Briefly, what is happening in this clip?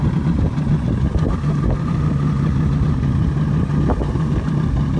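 Boat's outboard motor running steadily at low speed, a steady low hum with rumble underneath.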